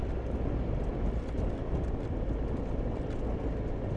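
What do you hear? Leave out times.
Triumph Tiger Explorer 1200's three-cylinder engine running under way, heard from the bike over a steady wind rush.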